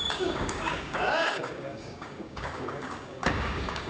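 Table tennis rally: a celluloid ball clicking off rubber-covered bats and the table in quick succession, with voices in the background.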